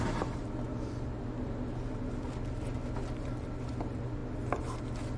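Steady low machine hum in a kitchen, with a few light clicks and knocks from a knife and raw meat being handled on a plastic cutting board, one sharper click about four and a half seconds in.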